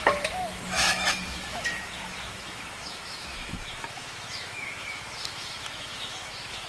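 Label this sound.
firewood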